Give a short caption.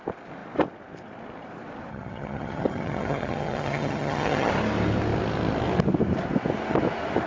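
Wind buffeting the microphone in gusts, with sharp knocks of handling.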